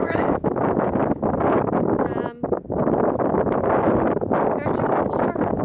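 Strong wind buffeting the camera microphone: a loud, continuous rushing noise with no let-up, broken only by a couple of brief snatches of a woman's voice.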